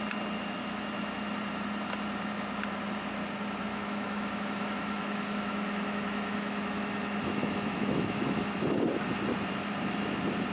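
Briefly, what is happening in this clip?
Engine of construction machinery running steadily at a low hum, with a few sharp clicks of work on the lift tower.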